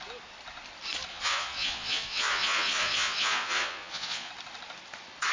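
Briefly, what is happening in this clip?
Airsoft guns firing: scattered sharp cracks.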